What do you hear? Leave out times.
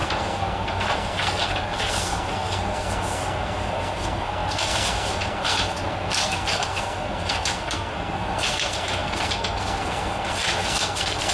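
Steady low hum and rumble.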